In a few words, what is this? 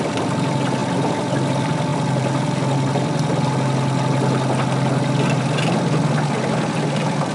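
boat motor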